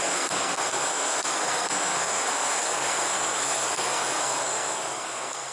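Insects trilling steadily and high-pitched, cricket-like, with a few faint ticks, fading out near the end.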